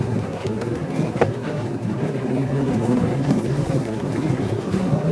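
VW California camper van driving along a rough off-road track: a steady rumble of engine and tyres, with a few scattered knocks and rattles.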